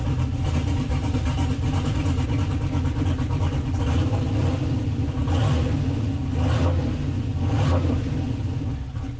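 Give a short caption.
GM 6.0-litre LS V8 running steadily, being test-run after its fuel injectors were swapped to cure a dead miss on three cylinders.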